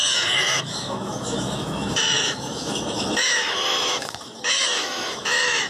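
Alexandrine parakeets calling: five loud, short screeches in a row, the first the longest.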